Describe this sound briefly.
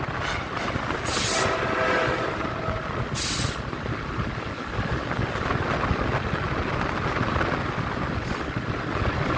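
Train running along the track, heard from the front cab: a steady rumble of wheels on rail with a couple of sharp clacks.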